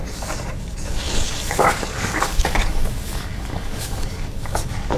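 Pages of a large hardcover picture book being turned: paper rustling for a couple of seconds, with a few soft taps and handling clicks.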